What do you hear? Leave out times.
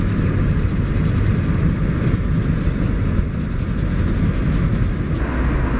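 Steady rumble of a moving car heard from inside the cabin.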